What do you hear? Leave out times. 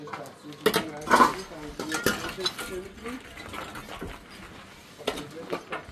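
Irregular clinks and knocks of objects being handled, scattered throughout, with voices in between.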